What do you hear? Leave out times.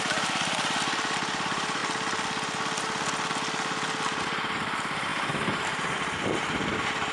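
Small petrol engine of a concrete power trowel running steadily at constant speed.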